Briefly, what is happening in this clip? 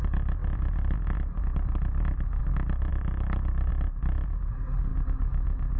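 Motorcycle riding, its engine running under heavy wind rumble on the bike-mounted microphone.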